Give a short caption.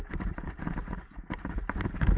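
Mountain bike ridden over a rough dirt trail: tyres crunching over dirt, roots and leaves with a low rumble, and the bike clattering and knocking at frequent, irregular bumps.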